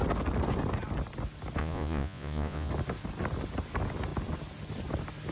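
Wind buffeting the microphone aboard a ski boat under way, in uneven gusts, over the boat's engine running and water rushing past the hull and wake.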